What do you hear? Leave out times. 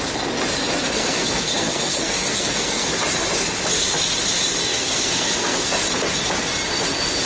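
Empty CSX coal cars rolling past, their steel wheels clattering steadily over the rail joints.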